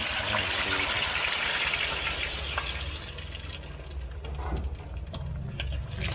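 Hard-boiled duck eggs deep-frying in hot oil in a wok, with a loud, dense sizzle that dies down about three and a half seconds in to a lighter crackle. A low steady rumble runs underneath.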